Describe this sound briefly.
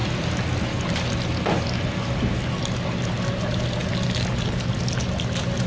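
Blended garlic water poured from a blender jar through a wire-mesh strainer into a pot of pork carnitas, a steady stream splashing into the liquid, over a steady low hum.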